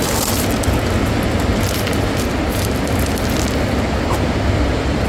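Steady rushing of a fast-flowing river, with a few sharp clicks over it, the loudest just under half a second in.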